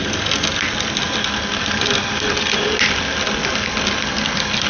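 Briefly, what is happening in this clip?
HO-scale model train running on the track.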